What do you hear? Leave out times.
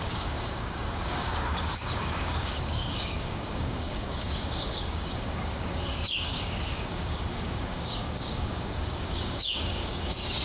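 Small birds chirping.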